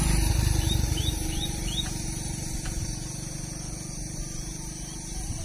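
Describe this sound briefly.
Rural outdoor ambience.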